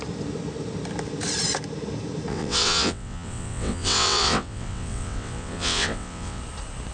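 Ridgid cordless impact driver run in about six short bursts, driving screws into a plastic grille bumper plate; two bursts, a little after three and around four and a half seconds in, are longer and louder.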